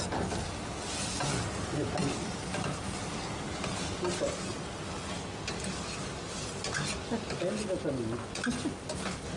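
A spoon stirring chicken with onion and tomato in a stainless steel pot, scraping and clicking against the metal, while the food sizzles as it fries.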